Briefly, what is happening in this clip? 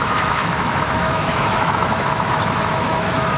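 Cat D6K2 bulldozer working, its diesel engine running steadily under load with a whine that drifts slowly in pitch.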